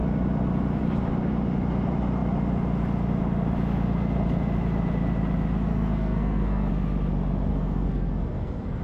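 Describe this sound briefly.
A pickup truck driving on a snowy road, heard from a camera mounted on its front: steady engine and road noise.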